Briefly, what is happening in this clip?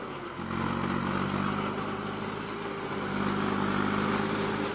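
Compact tractor running a forage harvester as it cuts standing maize for silage: steady engine and chopper drone. It grows louder as the rig draws closer.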